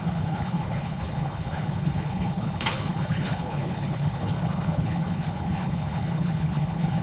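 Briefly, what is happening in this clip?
Glassblower's metal tongs, pincers and steel rod clinking against hot glass and tools as a glass horse is shaped: a few sharp clinks.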